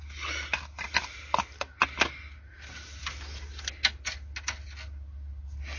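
Motor oil pouring from a large plastic jug into the engine's oil filler, with irregular glugs and clicks as air gulps back into the jug, bunched in the first half and again about four seconds in, over a steady low hum.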